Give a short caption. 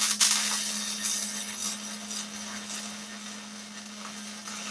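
Electric arc welder laying a weld on a metal go-kart frame.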